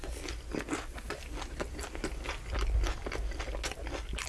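A person chewing a mouthful of pizza crust dipped in creamy garlic sauce, close to the microphone, with many short, irregular mouth clicks.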